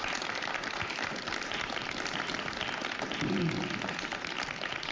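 A group of people applauding, the clapping starting suddenly and running on steadily, with a short voice sounding over it about midway.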